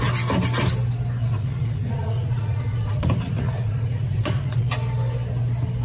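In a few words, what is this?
scraper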